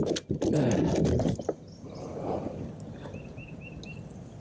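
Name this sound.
fish flopping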